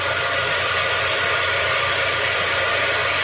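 Embossing heat tool blowing steadily, an even rushing hiss over a low motor hum, as it heats embossing powder until the powder melts.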